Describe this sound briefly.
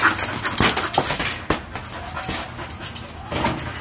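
Dog panting hard while playing with a soccer ball, with a few dull thumps and scuffs.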